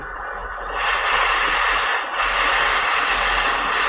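Hot air rework station blowing, a steady hiss of air that starts about a second in, dips briefly partway through, and cuts off near the end.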